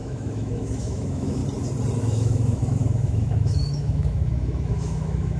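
Lite-On external slim DVD-ROM drive spinning up a loaded DVD: a low motor hum that grows louder over the first two seconds, then holds steady, with a low tone joining about four seconds in.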